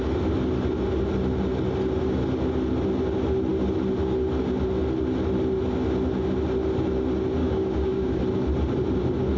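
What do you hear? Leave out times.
De Havilland Canada Dash 8-400's Pratt & Whitney PW150A turboprops heard from inside the cabin at taxi power: a steady propeller drone with a cluster of low steady tones over a constant rush.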